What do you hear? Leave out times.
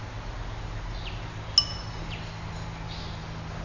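Small birds chirping now and then.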